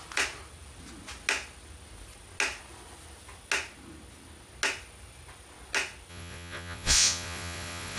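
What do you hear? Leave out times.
Gallagher M1500 plug-in electric fence energizer ticking with each output pulse.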